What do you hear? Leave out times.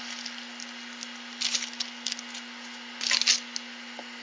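A pot of ramyeon boiling hard on an electric cooktop: loud bubbling and crackling over a steady hum.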